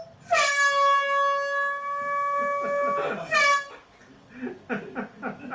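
Handheld compressed-air horn blasting one long, steady, loud note for about three seconds, after a very short toot at the start. A person's voice follows in short broken sounds near the end.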